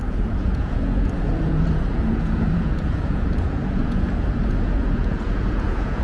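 Street traffic: a vehicle engine hum is strongest in the middle, over a steady low rumble.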